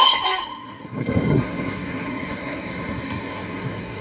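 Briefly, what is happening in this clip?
Darjeeling Himalayan Railway steam locomotive whistle: one long steady blast.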